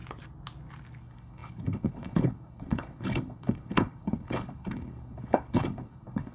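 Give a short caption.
Purple slime being squeezed and kneaded by hand, giving sticky wet clicks and pops.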